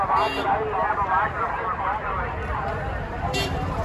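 Busy street ambience: several people talking around the camera, with passing traffic and two short, high beeps, about half a second in and again near the end.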